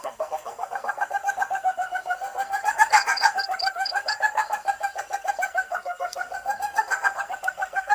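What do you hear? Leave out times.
Female common palm civet (Paradoxurus hermaphroditus) in heat giving its mating call.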